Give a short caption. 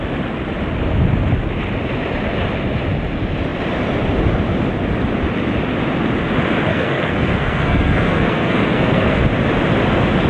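Sea waves breaking on a rocky shore, a continuous rushing of surf as foam washes over and between the stones, with wind buffeting the microphone.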